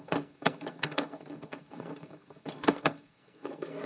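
Irregular clicks and knocks of a plastic rubber-band loom and its crochet hook being handled and moved about.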